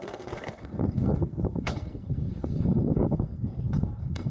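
Stunt scooter's wheels rolling and rumbling on smooth concrete, with sharp clacks of the scooter against the ground during warm-up tricks: one about two seconds in and two close together near the end.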